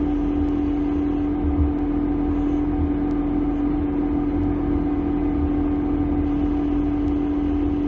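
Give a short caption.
Hercus PC200 CNC lathe boring brass with a small carbide CCGT-insert boring bar: a steady machine tone with its overtones and a low rumble underneath. The cut runs quietly and smoothly, the sign that the insert is now set on centre height rather than below it.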